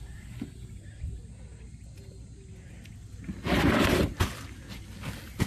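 Hand-picking of red chili peppers. A brief loud rustle about three and a half seconds in, then a few scattered sharp snaps and clicks, as the plants are handled and the peppers are pulled off.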